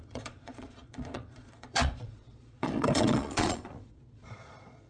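Pliers working the corroded metal mounting screws and clips under an undermount bathroom sink: scattered light clicks and scrapes, a sharp click about two seconds in, and a louder burst of metal rattling and scraping around three seconds in.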